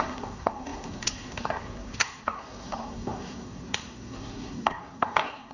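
Irregular sharp clicks and taps of a small plastic cleaning tool against the dicing grid of a Bosch MUM 5 dicer attachment as stuck vegetable pieces are pushed out. A steady low hum runs underneath and stops about five seconds in.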